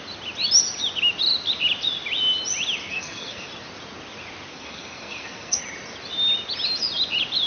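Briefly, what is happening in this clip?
Songbirds chirping faintly over a soft outdoor hiss, in two spells of quick rising and falling notes.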